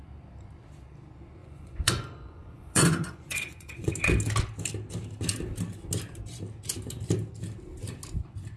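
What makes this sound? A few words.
plastic toy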